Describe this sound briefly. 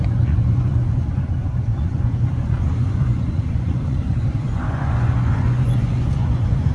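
Nissan Armada's 5.6-litre V8 running at low revs, a steady low rumble, as the SUV crawls slowly over uneven dirt.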